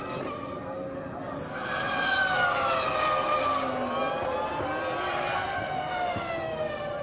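McLaren Mercedes 3.0-litre V10 Formula One engine at high revs, its high-pitched wail dropping sharply in pitch as the car passes just before the start and rising to its loudest again about one and a half to two and a half seconds in. Its pitch then falls in long sweeps.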